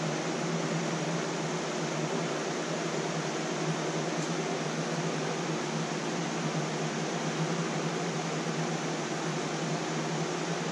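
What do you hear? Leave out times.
Steady whir of room cooling fans running, with a constant low hum.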